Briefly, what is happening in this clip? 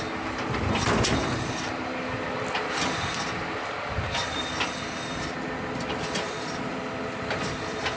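An engine idling steadily.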